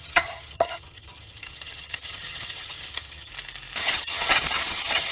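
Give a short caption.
Chopped snail meat, garlic and green onion sizzling in hot oil in a nonstick frying pan, stirred with a wooden spatula that scrapes and taps the pan.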